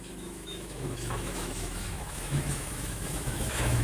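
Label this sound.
vehicle engine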